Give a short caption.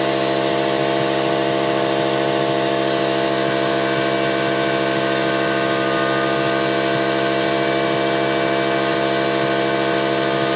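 Air compressor supplying a pneumatic engraving system, its motor running steadily at one unchanging pitch.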